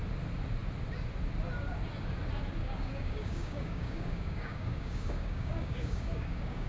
XinXi Park, Taipei City - Children and the elderly
In the park, Children and the elderly, Environmental sounds, Traffic Sound
Please turn up the volume a little
Binaural recordings, Sony PCM D100 + Soundman OKM II